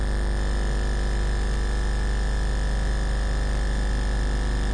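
Steady low electrical hum with faint hiss and no programme sound, the hum carried on an old videotape recording.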